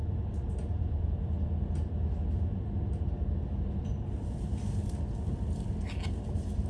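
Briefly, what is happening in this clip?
Low rumble of a passenger train heard from inside the carriage as it pulls out of a station and gathers speed.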